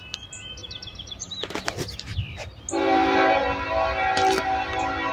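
Birds chirping, then about three seconds in the air horn of an approaching Norfolk Southern freight locomotive starts sounding: a steady chord of several notes, held.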